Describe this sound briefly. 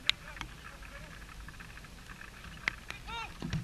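A football being kicked during play on an artificial pitch.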